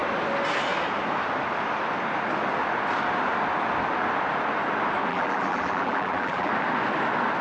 Student Housing Association, Donegall St, Belfast, UK - St Anne’s Cathedral
Recording of a few vehicles driving in the area, with distant voices and birds flying around.
County Antrim, Northern Ireland, United Kingdom, 27 March 2021, ~18:00